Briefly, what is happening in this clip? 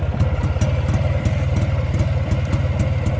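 Zündapp Bella 204 scooter's single-cylinder two-stroke engine.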